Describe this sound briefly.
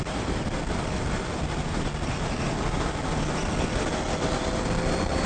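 Sport motorcycle engine accelerating hard through the gears.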